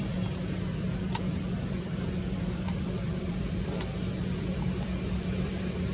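A steady low motor drone, with a short high chirp near the start and a few brief high ticks scattered through it.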